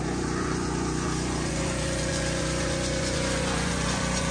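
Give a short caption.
Garden tractor's small gasoline engine running steadily, with a regular low pulsing.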